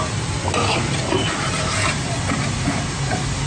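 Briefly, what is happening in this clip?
A metal spoon stirring a thick batter in a stainless steel bowl, with several sharp clinks of the spoon against the steel.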